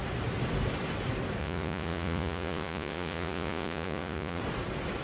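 Rain falling on a car window, a steady even hiss with no single drops standing out.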